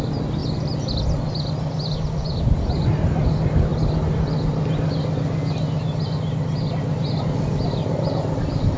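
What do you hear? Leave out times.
Distant Class 50 diesel locomotive, with its English Electric 16-cylinder engine working hard on the climb, approaching unseen.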